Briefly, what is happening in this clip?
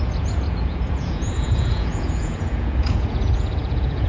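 Small birds chirping, short high calls repeated on and off, over a low, uneven rumble.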